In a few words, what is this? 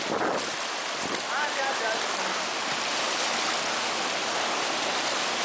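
ocean waves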